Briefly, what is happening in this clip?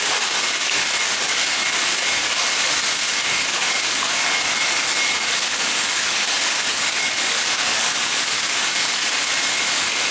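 Steady rush of running water from a swimming pool's wall cascade.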